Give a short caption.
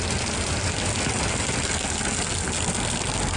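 Steady rain falling on pavement, with many small drop ticks over a low rumble.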